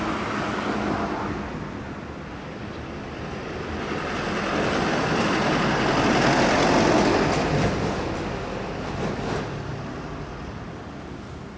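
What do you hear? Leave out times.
Street traffic going by.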